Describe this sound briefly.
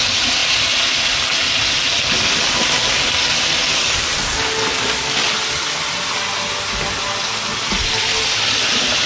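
Red-spotted grouper acqua pazza sizzling in a frying pan: a steady hiss that swells and eases several times.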